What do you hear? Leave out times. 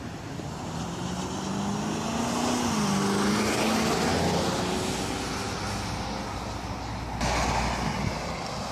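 Road traffic going by: a steady background of vehicle noise.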